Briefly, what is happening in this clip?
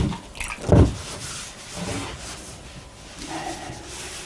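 A paintbrush loaded with ink rubbing and dabbing across a large sheet of paper.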